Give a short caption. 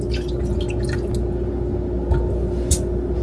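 Kitchen tap running into a stainless steel sink, splashing over hands and raw chicken pieces being rinsed.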